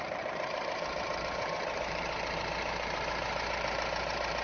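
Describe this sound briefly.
Mahindra Roxor's 2.5-litre four-cylinder turbo diesel idling steadily, heard close up with the hood open.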